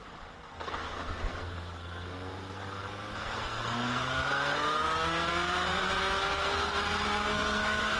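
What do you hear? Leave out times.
Rotax 125cc two-stroke kart engine at racing speed, its pitch climbing as it revs out and falling back as it slows, several times over, with wind and tyre noise beneath.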